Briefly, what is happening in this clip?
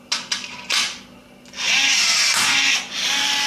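Milwaukee M12 cordless rivet gun pulling a blind rivet. A few light clicks come first.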